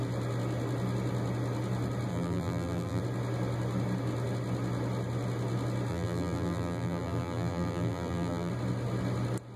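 Gas furnace's induced-draft fan motor running with a steady hum during the igniter warm-up, before the gas valve opens. The level drops sharply near the end.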